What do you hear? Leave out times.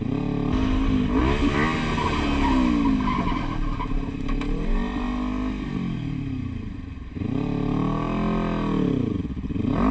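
Sport motorcycle engine, heard on board, revving up and falling back again and again as the rider accelerates and shifts.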